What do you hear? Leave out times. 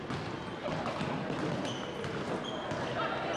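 Basketball game sound in a gym: a basketball bouncing on the hardwood court in short knocks, over continuous crowd chatter and shouting from the stands.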